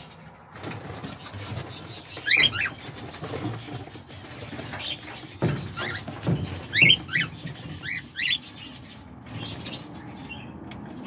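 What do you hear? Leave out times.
Small pet parrots, cockatiels among them, giving short chirping calls scattered through, each rising and falling quickly in pitch. A few sharp knocks.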